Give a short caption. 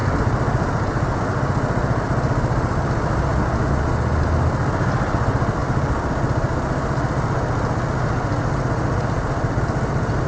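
Steady city road traffic: a constant low rumble of passing engines and tyres with no breaks.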